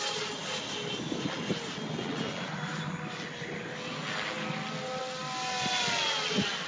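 Compass Warp 360 radio-controlled helicopter in flight overhead: a steady whine from its rotor and drivetrain that sweeps up and then back down in pitch a little past the middle as it manoeuvres.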